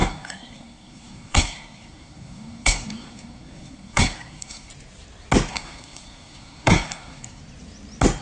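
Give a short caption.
Double-bit axe chopping into the trunk of a standing pine.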